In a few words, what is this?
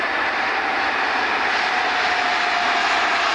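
train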